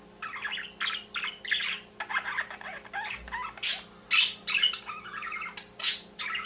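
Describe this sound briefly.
Budgerigars chattering in a run of quick chirps.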